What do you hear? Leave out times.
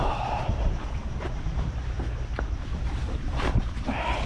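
Footsteps of a hiker on a leaf-covered dirt trail, an irregular run of crunches and scuffs.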